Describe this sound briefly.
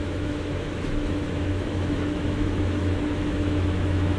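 Diesel generator set aboard a Philippine National Railways 203-series car running steadily with the train at a standstill: a constant drone with a low hum and a higher steady tone.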